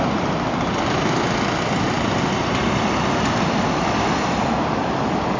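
A railway level-crossing warning bell stops ringing just after the start, leaving a steady rumble of a passing train and road traffic that thins out near the end as the barriers lift.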